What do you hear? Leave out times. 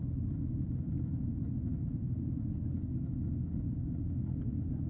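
Steady low rumble of cabin noise inside a Boeing 767-300 airliner in flight: engine and airflow noise.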